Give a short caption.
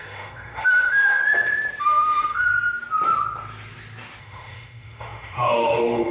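A man whistling a tune in a string of clear held notes.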